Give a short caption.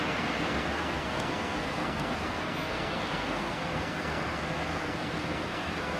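Fire department ladder truck approaching on a call with steady engine and road noise.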